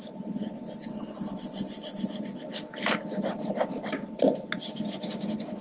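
White chalk scraping across toned paper in quick short strokes as highlights are laid in and rubbed with the fingers, with two sharp taps, the louder about a second and a half after the first.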